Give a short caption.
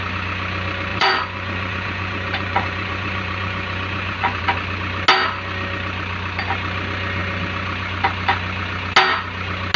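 A hand hammer strikes a steel drift at a bucket pin bore on a JCB backhoe's dipper arm, working the pins during a bucket change.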